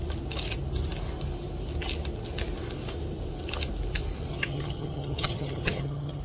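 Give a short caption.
Flour being stirred into a sweet batter in a glass bowl.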